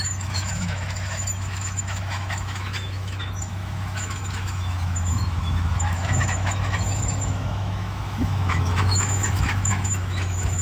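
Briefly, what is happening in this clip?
Bulldozer's diesel engine running under load, with a steady high whine and a busy clatter of knocks from the machine working the dirt.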